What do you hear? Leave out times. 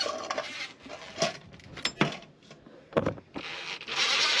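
Tool working on the Allen bolts that hold a boat windlass's top to its base.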